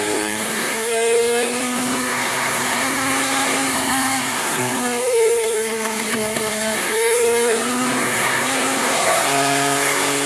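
Home-made 175 cc single-cylinder two-stroke engine running, its pitch wavering gently up and down as the speed shifts slightly.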